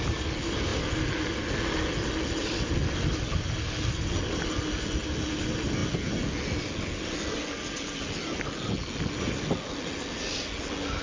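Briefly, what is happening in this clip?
Single-speed mountain bike being ridden on a trail: a steady rolling rumble of tyres and bike over the ground, with buffeting wind noise on the camera microphone.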